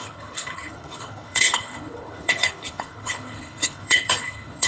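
Steel spoon clinking and scraping against a steel bowl and a cooking pan while scooping thick fresh cream out, a string of sharp clinks with the loudest about one and a half seconds in and again around four seconds in.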